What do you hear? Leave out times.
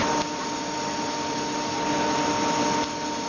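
MicroStep plasma cutting machine marking a steel plate with its plasma torch.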